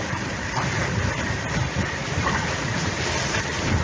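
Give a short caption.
IMOCA 60 racing yacht under way at sea: a steady low rumble of the hull rushing through the waves, with wind buffeting the microphone.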